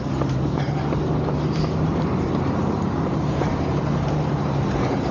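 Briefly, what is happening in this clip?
An SUV driving past on the road.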